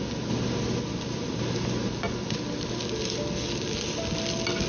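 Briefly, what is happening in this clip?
Diced onion and carrot frying in olive oil in a pan, sizzling steadily, while tomato paste is stirred in with a wooden spatula that scrapes and taps against the pan a few times.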